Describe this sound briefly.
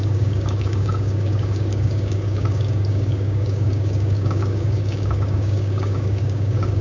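Sliced garlic frying in hot oil in a wok: many small crackles and pops over a steady low hum.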